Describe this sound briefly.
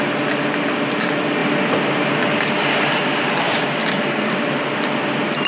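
Scattered metallic clicks and clinks from a wheel wrench working the wheel nuts during a flat-tyre change.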